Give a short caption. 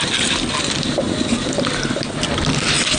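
Eating by hand from a steel plate: scattered small clicks and soft tearing as fingers break roti and scoop curry against the plate, with chewing, over a steady low background.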